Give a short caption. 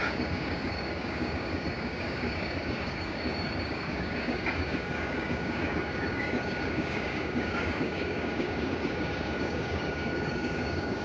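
Freight wagons rolling past on the rails with a steady wheel squeal and clatter.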